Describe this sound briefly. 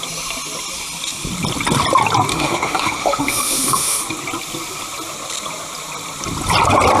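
Scuba diver breathing through a regulator underwater: a brief hiss on each inhale.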